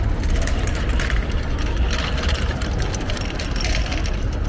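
Street ambience on a cobbled city square: a steady low rumble with scattered light clinks and rattles.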